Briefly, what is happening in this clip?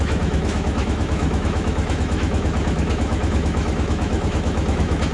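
Screw-type oil expeller press running steadily under load: a continuous mechanical drone with a low hum and a constant fine clatter.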